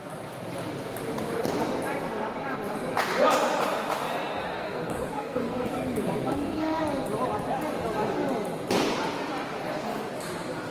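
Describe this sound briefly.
Table tennis balls clicking off paddles and tables during doubles rallies.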